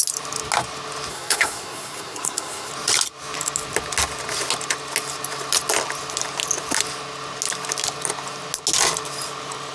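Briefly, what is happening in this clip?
Irregular sharp clicks and metallic clinks of small electrical parts and hand tools being handled on a workbench, with a ratchet crimping tool clicking as terminals are crimped onto wires.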